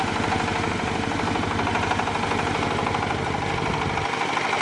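Engine of the vehicle hauling the threshing machine running hard with a fast, even chugging pulse; the low pulsing drops away about four seconds in.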